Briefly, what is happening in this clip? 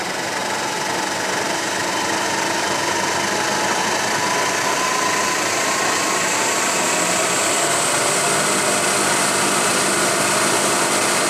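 Willis 1250 Microcut milling machine running under its 5 hp spindle motor with no cut being taken: a steady machine hum and whine.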